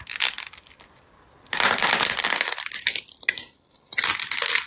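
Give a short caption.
Dried clay coating on soap cracking and crumbling as hands squeeze and tear it apart: dense, crisp crackling.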